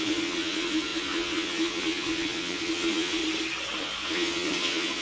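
Water running steadily from a bathroom tap into the sink while a dried clay face mask is rinsed off, with a steady hum underneath.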